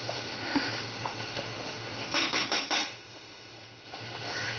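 Ground spices scraped off a ceramic plate into an aluminium pot, with four quick, sharp clinks against the pot a little past halfway. Near the end, a hand rubs the masala into the beef in the pot.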